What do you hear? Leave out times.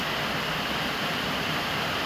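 Steady rain, with a stream of rainwater pouring from a downpipe and splashing onto the lid of a large water jar. The splashing and pattering go on evenly, without a break.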